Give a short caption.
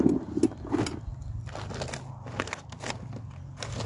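Freshly picked cherries and paper being handled, giving irregular rustling, crinkling and small sharp clicks.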